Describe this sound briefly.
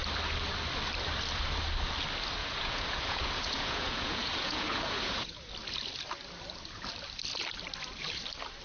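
Kayak paddle strokes in calm river water.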